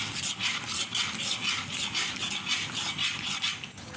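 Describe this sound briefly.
A metal spatula scraping and clinking against a kadai, stirred fast through thick, bubbling wheat halwa cooking in ghee, with short repeated scrapes and knocks.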